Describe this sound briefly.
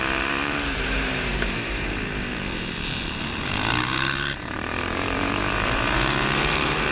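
Suzuki DR-Z400SM supermoto's single-cylinder four-stroke engine under race riding, heard from the rider's helmet: the revs climb and fall again and again with gear changes, braking into corners and accelerating out.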